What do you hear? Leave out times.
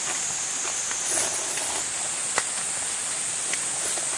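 Meat sizzling on a small charcoal grill.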